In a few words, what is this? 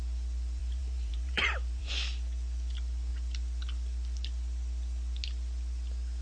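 person eating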